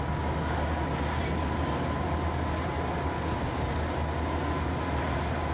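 Car driving along a road: a steady low engine and road rumble with a faint steady high tone running through it.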